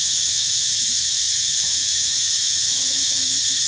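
Steady high-pitched drone of an insect chorus, over a low rumble, with a few faint short low tones about three seconds in.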